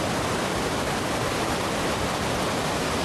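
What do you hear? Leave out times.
River rapids rushing over rocks and small cascades: a steady, loud rush of white water.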